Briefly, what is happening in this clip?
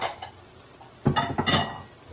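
Kitchen clatter of dishes, pans and utensils.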